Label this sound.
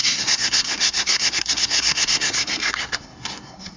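hand saw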